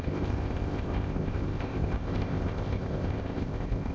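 Wind buffeting the camera microphone on a Honda Transalp 700 at highway speed, with the bike's V-twin engine running steadily underneath.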